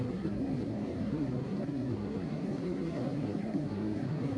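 Steady, low cabin noise inside an Airbus A320-233 in flight: the rush of airflow over the fuselage together with its IAE V2500 engines, heard from a window seat.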